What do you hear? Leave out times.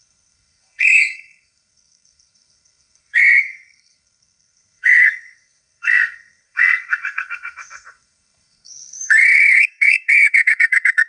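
Whistled inhambu pé-roxo tinamou calls, between a throat-type lure call (pio garganta) and the bird in the undergrowth.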